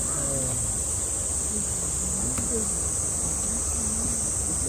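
A steady, high-pitched chorus of summer cicadas, with faint visitors' voices underneath.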